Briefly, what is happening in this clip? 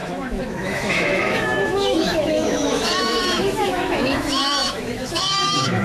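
Newborn lamb bleating.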